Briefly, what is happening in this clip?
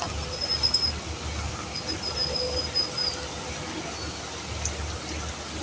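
Low, steady rumble of slow-moving vehicle traffic in a jam, with a few faint high-pitched chirps over it.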